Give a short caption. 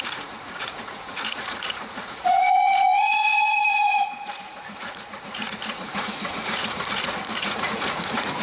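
Metre-gauge steam tank locomotive 99 6001 approaches and passes with its exhaust chuffing.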